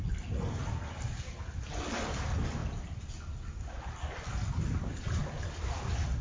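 Double-bladed kayak paddles dipping and splashing through canal water in several uneven strokes, the loudest about one and a half seconds in, over a steady low rumble.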